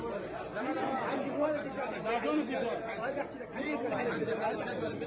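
Several men talking over one another in Arabic: overlapping chatter in a room.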